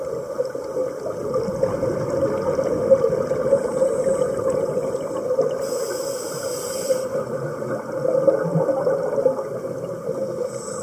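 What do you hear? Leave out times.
Scuba breathing heard underwater.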